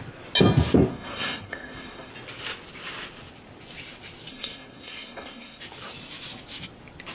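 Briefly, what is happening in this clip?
A chef's knife chopping garlic on a wooden cutting board.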